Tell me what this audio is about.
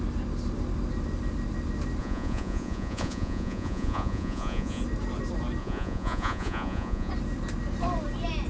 Soundscapes > Indoors
An interior recording of a train.
ambience, filed, interior, recording, Talking, Tannoy, train